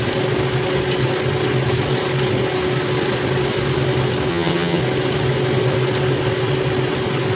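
Jalebi batter spirals deep-frying in hot oil: a steady sizzle with faint crackles, over a constant low hum.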